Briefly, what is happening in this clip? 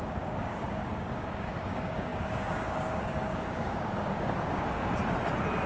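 Twin-engine wide-body jet airliner on final approach with its landing gear down, coming in low overhead: a steady rush of jet engine noise and air that grows louder throughout.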